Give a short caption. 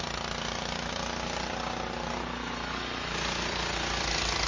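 Two-stage gas snowblower's small engine running steadily under load as it throws snow, with a fast, even firing pulse.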